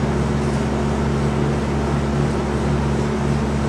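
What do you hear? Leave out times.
A steady low hum with several fixed pitches over a constant hiss, unchanging throughout.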